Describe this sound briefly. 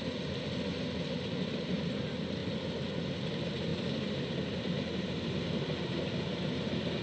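Kubota DC-105X combine harvester running as it cuts rice, its diesel engine and threshing machinery making a steady drone that grows gradually louder as the machine comes closer.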